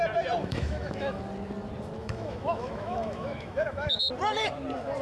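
Football players shouting on an open pitch, with the sharp thud of a ball being kicked about half a second in and again just before the end.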